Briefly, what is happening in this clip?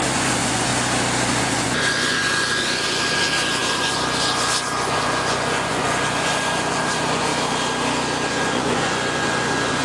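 Steady drone of a portable generator and a leaf blower forcing air into a forge fire.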